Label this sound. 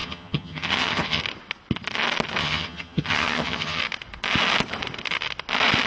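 firework cake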